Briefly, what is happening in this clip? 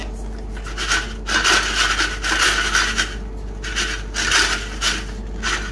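Philips Airfryer XXL's basket drawer pulled out, frozen fries rattled and turned in the basket.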